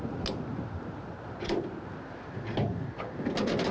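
Sharp metallic clicks and clacks of a starter cartridge being handled and loaded into the breech of a Coffman cartridge engine starter, a few single clicks spaced about a second apart, then a quick run of clicks near the end.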